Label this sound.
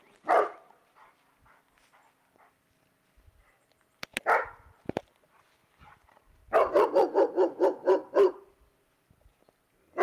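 dog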